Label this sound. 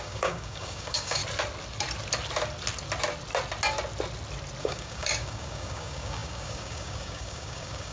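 stirring pot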